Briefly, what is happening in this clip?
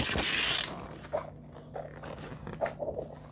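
Paper rustling and scraping in irregular bursts as a spiral sketchbook's pages are handled.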